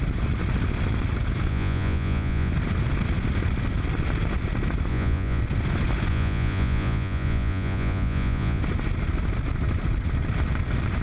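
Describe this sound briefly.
Bell 206B3 JetRanger helicopter in cruise flight, heard from the rear seat: steady rotor and turbine noise, a heavy low rumble with a thin high whine on top.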